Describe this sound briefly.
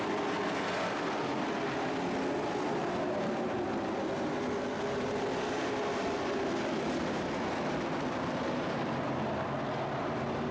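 Engines of a pack of dirt-track race pickup trucks running hard around the oval. It is a steady, loud drone of several overlapping engine notes that waver up and down in pitch as the trucks pass.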